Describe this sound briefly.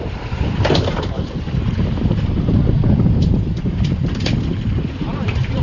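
Steady low rumble of wind and boat noise on the open deck of a fishing boat, with scattered sharp clicks and knocks of tackle and gear.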